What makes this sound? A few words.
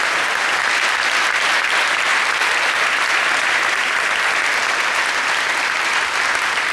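applause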